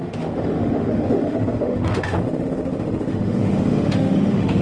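A steady engine-like motor drone, with a few light metallic clicks about two seconds in and near the end.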